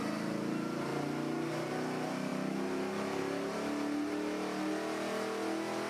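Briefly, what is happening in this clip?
LS 427-cubic-inch V8 crate engine running under load on an engine dynamometer during a sweep test. The revs climb steadily from about 3,300 to about 5,000 rpm, and the engine note rises with them.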